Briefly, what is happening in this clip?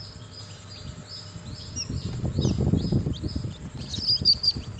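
Newly hatched chicks peeping.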